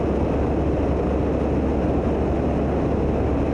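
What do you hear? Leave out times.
Tecnam P92 light aircraft's piston engine and propeller running at a steady setting: a constant loud drone that holds unchanged throughout.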